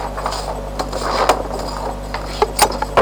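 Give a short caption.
Handling noise from over-ear headphones and their packaging moved about right against a webcam microphone.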